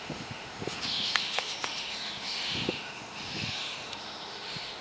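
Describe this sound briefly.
Birds chirping and calling in quick repeated phrases, with a faint steady hum underneath.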